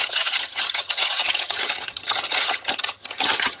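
Wrapper of a Donruss baseball trading-card fat pack being torn open and crinkled by hand, a dense, irregular crackle.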